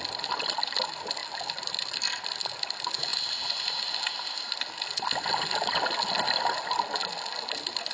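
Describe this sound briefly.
Underwater sound picked up by an action camera in its waterproof housing: a continuous crackle of fine clicks under a rushing wash of water, swelling at times in a way that fits a scuba diver's exhaled regulator bubbles.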